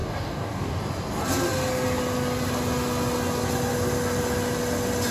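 7-Eleven self-service smoothie machine blending a cup of frozen fruit, its motor running with a steady low hum. A steady whine joins about one and a half seconds in.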